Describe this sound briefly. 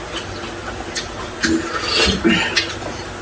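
Close-miked eating of cold bean-soup noodles: frequent light, irregular clicks of chopsticks and a spoon against wooden bowls, with chewing and a few louder sips and slurps.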